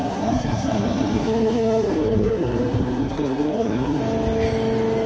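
PAM Super 75 fully automatic horizontal baler running under test: the hydraulic power unit gives a steady mechanical hum with a constant whine.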